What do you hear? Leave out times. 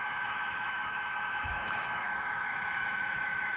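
Battery-powered HO scale diesel locomotive running on the layout: a steady high motor-and-gear whine.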